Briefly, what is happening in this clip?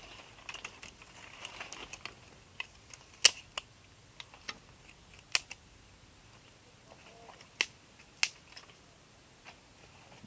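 Scattered sharp clicks and snaps of dry sticks being handled and laid into the firebox of a mud oven.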